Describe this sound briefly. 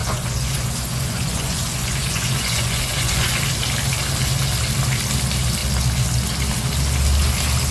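Fish steaks shallow-frying in hot oil in a wok: a steady sizzle with fine crackles and spatters.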